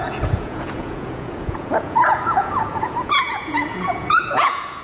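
Three-week-old Labrador puppies whimpering and yipping in short, high-pitched squeals, a few at first and then several overlapping about halfway through.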